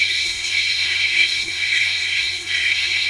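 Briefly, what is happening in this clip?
CNC lathe running while a parting tool cuts off a brass button: a steady high whine over a low hum, wavering and dipping briefly a few times.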